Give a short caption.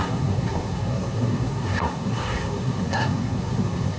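A knife slicing through a seared steak on a cutting board. About ten short, sharp knocks come at uneven intervals as the blade reaches the board, the loudest one late on, over a steady low hum.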